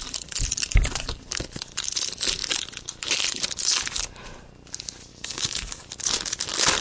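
Foil wrapper of a Topps Chrome baseball card pack being torn open and crinkled by hand: a run of irregular crackling rips, with the loudest crinkle near the end.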